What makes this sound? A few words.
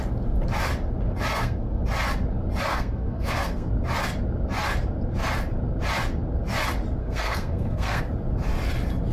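grooming brush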